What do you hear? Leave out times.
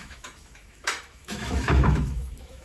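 Cooking clatter: a metal pan and serving utensils knocked and scraped in about six short, irregular bursts as pasta is put into the pan with the meat.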